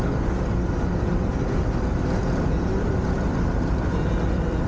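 Steady engine and road noise inside the cab of a Nissan NV200-based camper van driving along at a constant pace, with a faint wavering hum over a low rumble.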